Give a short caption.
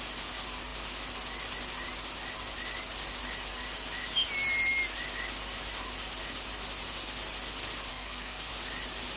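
Night insect chorus: a steady, high-pitched cricket trill, with rows of quick, lower chirps from other insects.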